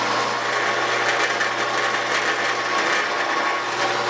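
Drill press running steadily, its 1/2-inch bit boring into a wooden beam to hog out the waste of an angled mortise: a constant motor hum under the noise of the bit cutting wood.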